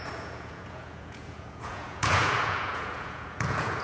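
A basketball bouncing on a hardwood gym floor: a few irregular thuds, the loudest about two seconds in, each echoing through the large gym.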